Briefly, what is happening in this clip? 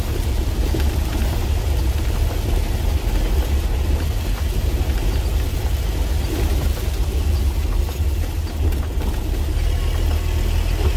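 Mitsubishi L200 pickup driving steadily on a wet dirt road, heard from inside the cab: a constant low engine drone with tyre and road noise.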